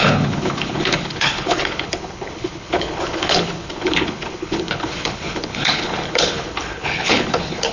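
Stiff insulated wires being handled and pulled through a crowded electrical distribution panel: irregular clicks and taps as they knock against plastic breakers and terminal blocks, with light rustling between. The sharpest clicks come about one and a half seconds in and twice close together around six seconds in.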